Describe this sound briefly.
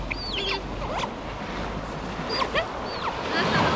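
Surf washing onto a pebble beach in slow swells, over which a pet otter gives many short, high-pitched, falling chirps.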